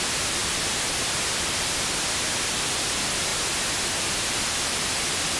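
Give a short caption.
Loud, steady hiss of static from an analog FPV video receiver that has lost the plane's signal, strongest in the high end and unchanging throughout.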